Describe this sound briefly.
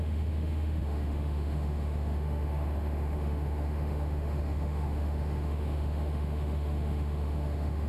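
Light aircraft's engine and propeller in cruise flight, heard inside the cabin as a steady, loud drone.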